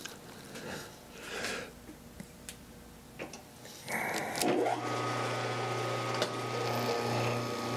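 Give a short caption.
Metal clatter and knocks as aluminium strips are set in a milling-machine vise.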